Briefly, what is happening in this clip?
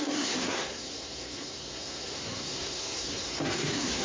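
Henry canister vacuum cleaner running with a steady hiss and faint hum as its hose and wand suck up hair and dust, with louder rushes now and then and scattered knocks of the wand against the tile floor.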